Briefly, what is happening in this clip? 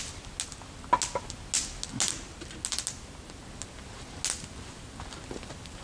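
Wood campfire crackling: irregular sharp pops and snaps from the burning wood, sometimes several in quick succession, over a low steady background.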